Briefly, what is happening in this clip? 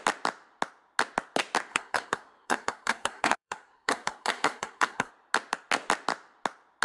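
Sharp hand claps in a quick, even rhythm, played as a backing track in runs of several claps with short breaks between.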